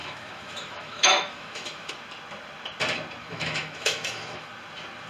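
Oven door pulled open with a loud clank about a second in, then a metal baking pan clinking and scraping against the oven rack as it is taken out.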